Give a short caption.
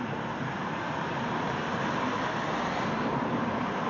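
Steady traffic and tram noise that grows slightly louder as a Blackpool Brush railcoach tram rolls slowly in towards the stop.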